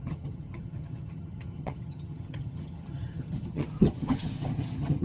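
Comic books being handled and shuffled: faint clicks, then louder rustling from about three and a half seconds in with a sharp knock near four seconds, over a steady low hum.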